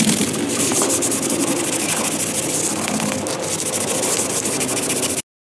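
Cloth rubbing over the outside of a bog oak bowl, wiping on sanding sealer: a steady scratchy wiping made of many quick strokes, which cuts off suddenly about five seconds in.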